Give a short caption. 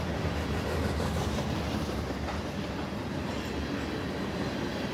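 A train's cars rolling steadily past, their wheels clicking over the rail joints.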